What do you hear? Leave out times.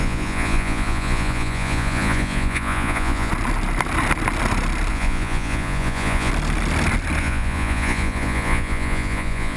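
Four-stroke Briggs & Stratton racing kart engine running flat out on track, its pitch rising and falling with the throttle through the corners, heard from on board the kart.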